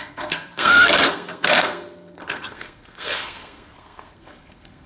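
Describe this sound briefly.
Clicks and clinks of bolts and small hardware being handled and fitted through a steel tractor foot pad.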